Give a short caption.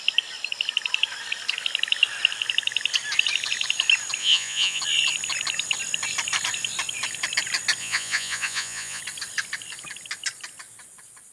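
Nature ambience of many small birds chirping and calling over a steady high insect drone.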